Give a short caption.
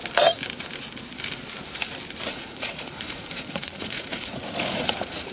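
A knife and raw fish handled on a wooden chopping board.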